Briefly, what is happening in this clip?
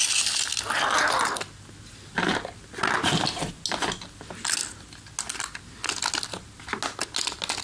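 Rustling and crinkling handling noise in several long stretches, with scattered sharp clicks, as batteries are fetched.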